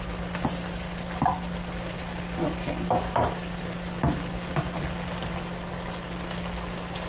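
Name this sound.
stirring utensil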